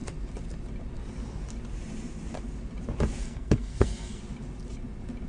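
Hands handling a stack of cardboard trading-card boxes: a few light taps and knocks, the loudest about three and a half seconds in, over a steady low room hum.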